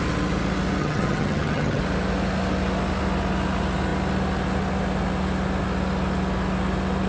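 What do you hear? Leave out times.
Almond harvest machinery running steadily: a Flory pickup machine's engine and conveyor running loud while it unloads nuts into a nut cart.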